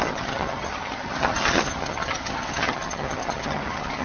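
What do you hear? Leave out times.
Jeep driving over a rough gravel trail, heard from inside the cab: steady engine and tyre noise, with loose rattling and sharp knocks from the body and suspension as it hits bumps, several jolts louder than the rest.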